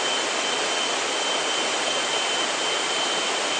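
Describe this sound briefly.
Small waterfall and stream rushing as a steady, even hiss.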